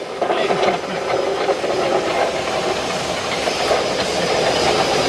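A steady hiss of background noise, with a brief faint knock right at the start.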